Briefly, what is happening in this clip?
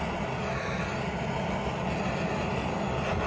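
Handheld gas-cartridge blowtorch burning with a steady rushing hiss as its open flame chars the surface of a wooden board.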